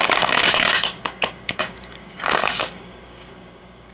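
A deck of cards being shuffled by hand: a dense run of quick papery clicks for about a second, a few single snaps, then a second shorter run about two and a half seconds in.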